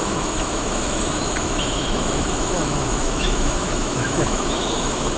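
Rainforest insect chorus: a steady, high-pitched drone from insects running without a break, with a few faint short chirps here and there.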